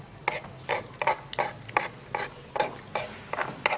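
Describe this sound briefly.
Metal dissecting instruments clicking during a fish dissection.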